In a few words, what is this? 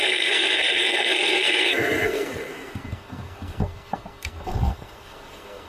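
blender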